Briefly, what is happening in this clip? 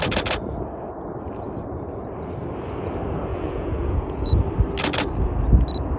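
Camera shutters firing, singly and in quick bursts of several frames, over the continuous rumble of a twin-engine jet landing at a distance.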